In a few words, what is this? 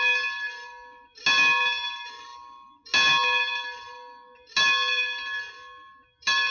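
church bell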